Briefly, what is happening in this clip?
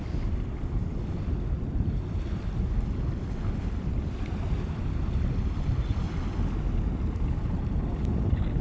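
Wind buffeting the microphone in a steady, uneven low rumble, over the wash of open water.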